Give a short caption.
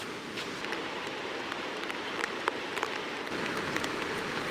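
Steady rain hiss with scattered drops ticking sharply.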